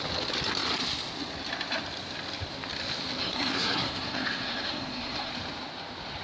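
Two riders on bikes passing along a dry dirt trail, their tyres rolling over the dirt. The sound swells about half a second in and again about three and a half seconds in.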